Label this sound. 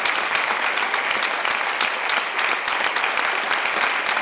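audience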